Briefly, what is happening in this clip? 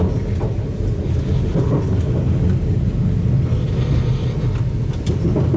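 Inside a Great Western Railway passenger carriage on the move: a steady low rumble from the train, with wheels clicking over rail joints again and again.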